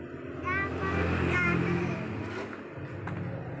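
A motor vehicle passing on the street, its low engine sound swelling about a second in and then fading, with a brief voice over it and a single click near the end.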